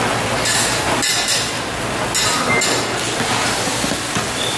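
Stainless steel ladle scraping and pressing fried rice in a frying pan in several short strokes, then knocking a few times against the pan about four seconds in, over a steady background noise.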